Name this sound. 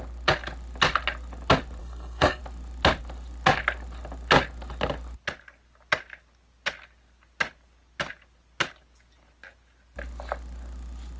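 spoon and bowl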